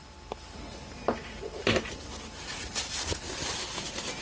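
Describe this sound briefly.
Small metal parts of a disassembled fishing reel clicking as a tool and a spool bearing are handled: a few scattered soft clicks.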